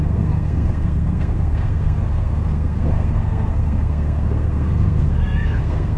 Kos, Greece, at sea - Kos, Greece, at sea level
17 April